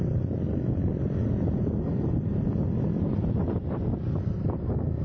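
Loud, steady wind noise buffeting a phone's microphone, with the low rumble of a moving vehicle mixed in.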